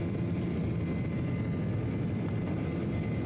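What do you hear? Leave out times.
Cabin noise of a Boeing 737-900ER at takeoff power.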